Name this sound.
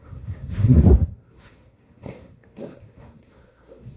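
growl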